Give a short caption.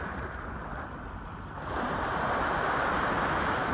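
Small sea waves breaking and washing up and back over a sloping concrete seawall.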